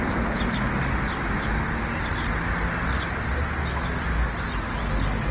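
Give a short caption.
Outdoor ambience: birds chirping over a steady hiss and low rumble.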